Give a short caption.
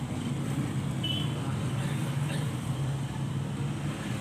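Steady rumble of road traffic.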